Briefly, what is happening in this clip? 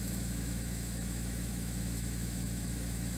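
Steady low machine hum, even in level, with a faint constant hiss above it.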